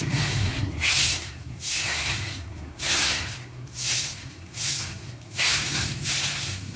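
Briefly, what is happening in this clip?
Garden hose spraying water onto wet concrete.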